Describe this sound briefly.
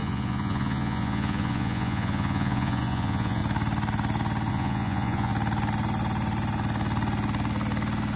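VST 165DI power tiller's single-cylinder diesel engine running steadily under load as the tiller is driven through a flooded paddy field on cage wheels.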